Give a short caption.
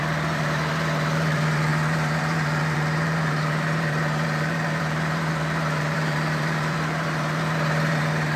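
Zetor tractor's four-cylinder diesel engine running steadily, heard from inside the cab.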